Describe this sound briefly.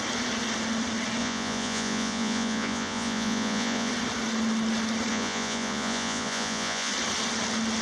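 The Great Lakes freighter American Century passing close: a steady low hum from the ship, swelling and easing slightly, over the rush of water churning along its hull and wind on the microphone.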